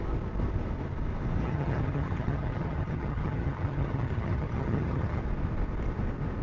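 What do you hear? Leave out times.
Wind rushing over a helmet-mounted microphone while a KTM RC390's single-cylinder engine runs at a steady cruise, its engine note faint under the wind.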